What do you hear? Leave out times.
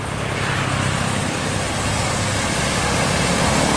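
Tour bus and motorcycles driving past on a hill road: the bus's diesel engine drone grows louder as it approaches.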